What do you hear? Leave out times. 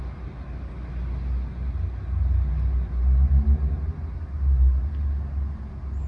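Low rumbling noise that swells and eases in loudness, with faint higher sounds over it.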